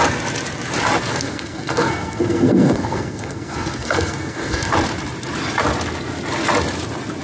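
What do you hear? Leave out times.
A fishing net being hauled aboard a small boat: irregular wet splashes, drips and knocks as the net comes over the side.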